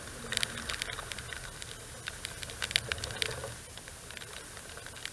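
Raindrops tapping irregularly on the camera housing, faint scattered ticks over a low steady rumble.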